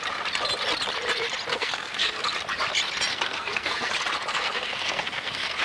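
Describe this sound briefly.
Experimental harsh-noise / musique-concrète recording: a dense, continuous texture of crackling and scraping made of countless small clicks, holding a steady level throughout.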